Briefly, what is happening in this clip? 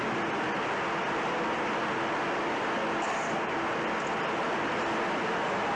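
Steady, loud noise hiss with a constant low hum underneath, and indistinct voices in the background.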